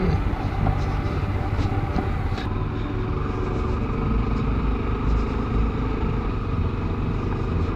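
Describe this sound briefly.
Honda XRE300 single-cylinder motorcycle engine running steadily while riding.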